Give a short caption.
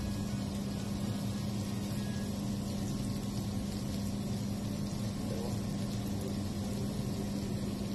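Steady low mechanical drone with a constant hum, from running machinery at a street-food griddle. It goes on unchanged throughout.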